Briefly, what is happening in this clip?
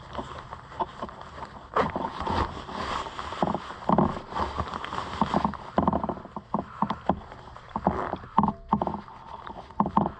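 A kayak being paddled on open water.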